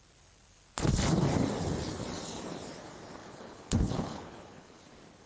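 Burning butane lighters bursting twice. There is a sharp bang about a second in, followed by a rushing noise that fades over about two seconds. A second bang comes about three and a half seconds in and fades away more quickly.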